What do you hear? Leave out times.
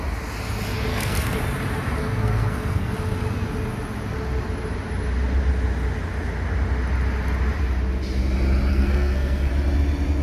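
Street traffic: cars and a city bus passing close with its engine running, over a steady low rumble.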